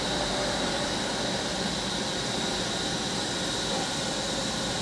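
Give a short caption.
Christ automatic car wash running in its bay, a steady hissing rush with a faint high steady whine, heard from inside a car.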